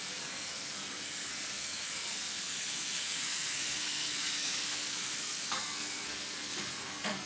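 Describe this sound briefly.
Fabio Perini tissue converting line running: a steady, noisy machine din with a constant hum underneath.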